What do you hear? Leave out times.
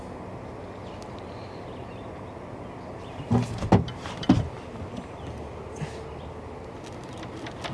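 Small Mercury outboard motor running steadily at low trolling speed, with water noise.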